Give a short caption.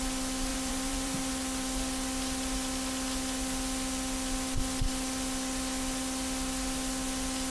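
A steady electrical hum.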